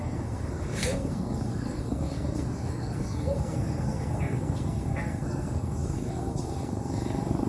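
A few short, rising bird chirps over a steady low rumbling noise, with one sharp click about half a second in.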